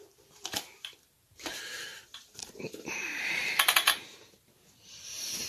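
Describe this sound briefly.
Handling noise from a plastic-chassis RC monster truck being picked up and turned over.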